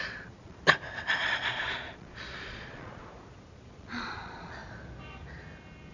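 A person's quiet, breathy sighing, with a sharp click about half a second in.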